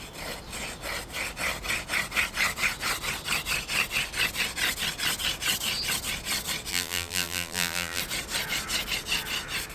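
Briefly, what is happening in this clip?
Hand-drill friction fire: a wooden spindle spun back and forth between the palms, its tip grinding into a wooden hearth board with a fast, rhythmic scraping.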